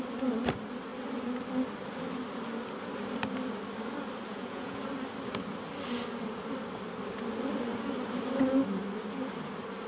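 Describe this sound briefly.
Honey bees buzzing steadily in a dense hum around an opened nuc box. A few short knocks from a metal hive tool prying the frames loose cut across it.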